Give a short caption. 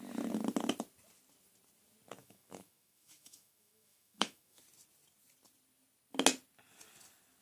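Small plastic toy parts handled and pressed onto a plastic ball: scattered clicks and taps.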